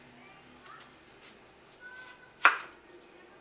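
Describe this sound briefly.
Chef's knife slicing an onion into thick rounds on a wooden cutting board.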